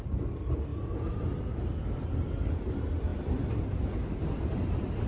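R211T New York City subway car running at speed, heard from inside: a steady rumble of steel wheels on rail with some clatter, and a faint thin whine that rises slightly during the first half.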